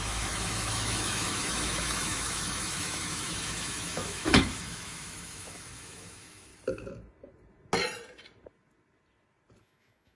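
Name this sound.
frying pan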